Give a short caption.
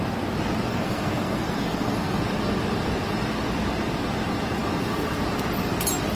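Ford F-150's engine idling steadily, warming up after an automatic transmission oil and filter change so it can be checked for leaks.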